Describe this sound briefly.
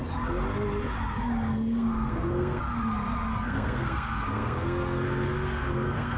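BMW E39 535i's V8 engine heard from inside the cabin while drifting.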